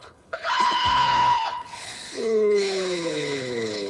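A character's voice, wordless: a shrill, held scream, then a long wail sliding down in pitch.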